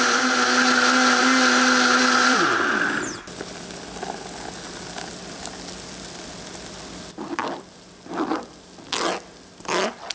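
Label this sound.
blender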